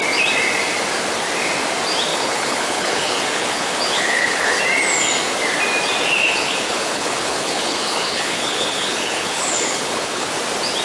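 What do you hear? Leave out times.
Forest ambience: small songbirds calling and singing, with short chirps and whistles throughout, over a steady faint background hiss.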